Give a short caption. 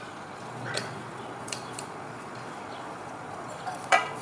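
Scattered metallic clinks and knocks, like hand tools and bolts being handled on a go-kart frame.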